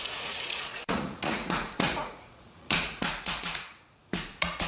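A hand banging on a wooden tabletop, a run of irregular thumps about three a second that pause briefly near four seconds in, then carry on. Before it, about a second of steady hiss.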